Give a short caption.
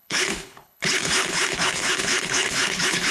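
Metabo SB 18 LTX BL I brushless cordless hammer drill running free in its pulse-screwdriving (Impulsschrauben) mode.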